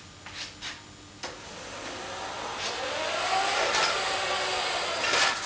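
A motor vehicle passing by, its noise swelling over a few seconds with a tone that rises and then falls, and fading near the end. A few sharp clicks come before it.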